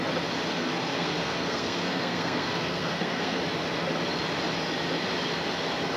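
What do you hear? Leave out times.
Diesel locomotive moving along the track, heard from aboard: a steady engine drone mixed with wheel and rail noise.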